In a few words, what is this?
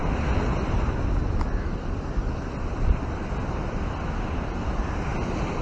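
ocean surf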